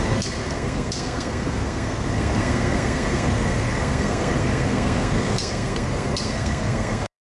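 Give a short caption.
Steady mechanical hum and rumble of running machinery.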